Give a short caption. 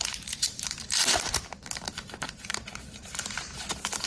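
A baseball card pack wrapper being torn open and crinkled.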